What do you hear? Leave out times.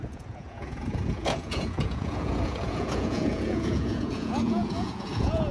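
A tractor's diesel engine runs throughout.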